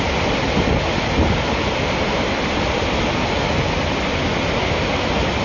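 Floodwater rushing out through a dam's open spillway gates and churning downstream: a steady, loud wash of water noise.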